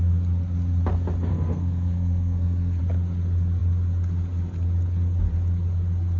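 A steady low machine hum that does not change, with a few short clicks between a half and one and a half seconds in.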